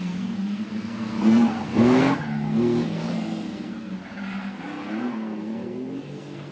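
Rally car engine revving hard as the car slides sideways through a corner, with two sharp rises in revs about a second and a half and two seconds in. After that it runs on at lower, wavering revs.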